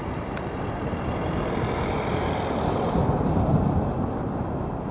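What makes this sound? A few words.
van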